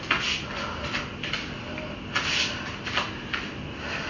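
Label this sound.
footsteps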